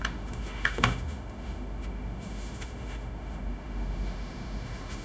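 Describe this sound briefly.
Close-miked handling of phone packaging by hand.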